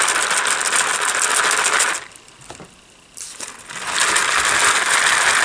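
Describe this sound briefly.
A white cup handled right against the microphone, making a dense, rapid scratching and rattling.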